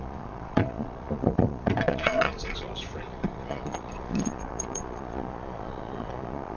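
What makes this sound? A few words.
exhaust silencer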